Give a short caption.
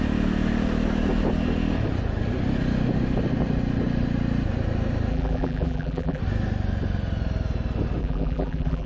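Jawa motorcycle's single-cylinder engine running on the road.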